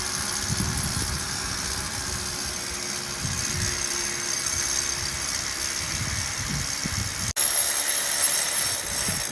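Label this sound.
power tool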